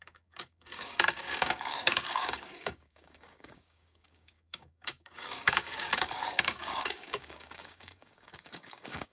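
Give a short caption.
Small toy cars rolling down a wooden four-deck zigzag ramp toy, rattling along each ramp and clacking as they drop from level to level.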